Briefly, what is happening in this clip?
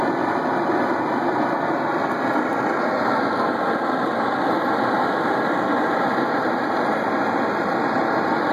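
Wooden tree-trunk blast furnace blowing a long horizontal jet of flame out of a side opening: a loud, steady rushing noise of burning gas at an even level.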